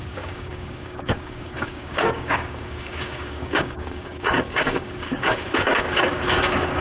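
Irregular sharp taps and clicks on the car's body and glass, heard from inside a car in an automatic car wash tunnel. A few come singly at first, then they bunch together from about four seconds in, and a faint hiss builds near the end.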